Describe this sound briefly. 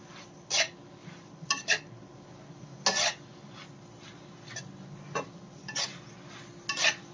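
Metal slotted spatula scraping and clinking against an aluminium karahi while stir-frying chopped chicken and vegetables.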